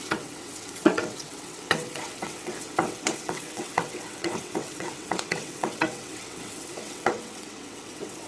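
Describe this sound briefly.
Chopped onions, curry leaves and green chilli frying in oil in a kadai, a steady sizzle broken by frequent sharp clicks and scrapes of a utensil stirring against the pan.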